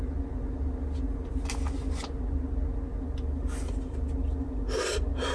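A held hit from a disposable vape pen blown out: a short sharp breath about five seconds in, then a long exhale, with a dull thud near the end. A steady low hum runs underneath.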